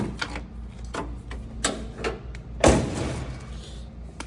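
Ford Capri door being shut: a few light clicks and knocks, then one loud thud about three seconds in.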